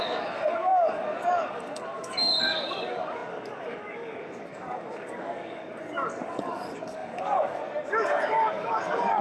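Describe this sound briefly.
Voices of coaches and spectators calling out across a large, echoing arena.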